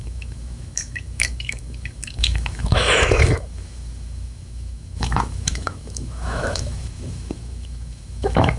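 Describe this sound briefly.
Close-miked eating sounds.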